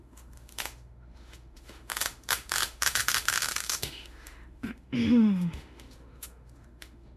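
A clear plastic zip envelope and a vinyl decal being handled and peeled: light clicks, then a couple of seconds of dense crinkling and crackling of plastic. About four and a half seconds in, a short wordless vocal sound falls in pitch.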